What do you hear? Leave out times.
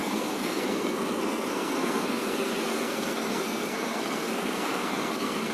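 Syan-built self-propelled combine harvester running while threshing paddy: a loud, steady machinery drone of engine and threshing drum with an even hum.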